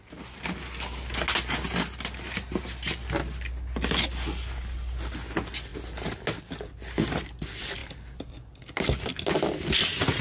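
Corrugated cardboard box being torn and wrestled open by hand, with flaps rasping and scraping and cardboard crinkling in irregular rips and knocks. It is loudest about eight and a half to nine and a half seconds in.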